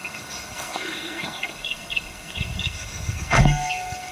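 A single sharp shot from a suppressed LCS Air Arms SK-19 PCP air rifle, about three and a half seconds in, with a brief ring after it.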